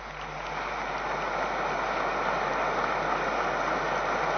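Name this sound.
applause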